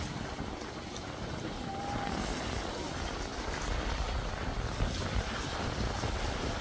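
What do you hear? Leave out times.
Regal cabin cruiser under power, its motor rumbling as the hull splashes through breaking waves, with heavy wind buffeting on the microphone. The rumble grows louder as the boat runs close by.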